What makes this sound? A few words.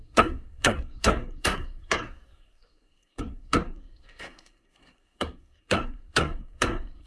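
wood striking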